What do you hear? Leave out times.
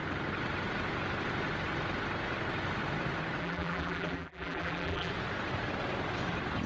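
Heavy diesel trucks running and driving off, a steady mix of engine and exhaust noise.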